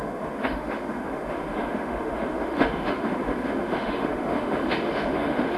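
Freight train pulling away slowly, a steady rumble that grows gradually louder. A few sharp clicks of wheels passing over rail joints come at uneven intervals.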